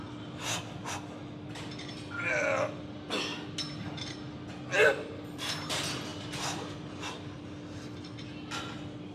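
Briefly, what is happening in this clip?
A cable pulldown machine in use: metal clinks and clicks from the weight stack and cable hardware, with several short voice sounds that fall in pitch.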